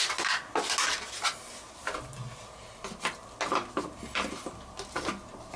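Wooden spatula stirring diced bacon in a cast-iron Dutch oven, knocking and scraping against the pot in a quick run of clicks over the first second or so, then scattered taps. There is no frying sizzle because the pot is still heating up.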